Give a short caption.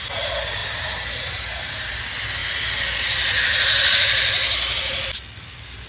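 N-gauge model train running on its track close by.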